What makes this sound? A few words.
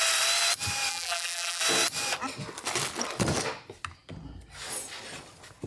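PEX expansion tool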